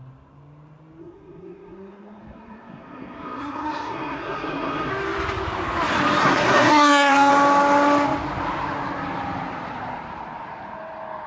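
Komo-Tec-tuned Lotus Evora S with a supercharged 3.5-litre V6, accelerating hard toward the listener with its engine pitch climbing steadily. It passes loudly about six to eight seconds in, then fades away.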